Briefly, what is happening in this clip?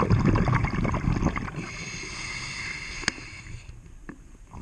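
Scuba diver breathing through a regulator underwater: a short hiss of inhaled air.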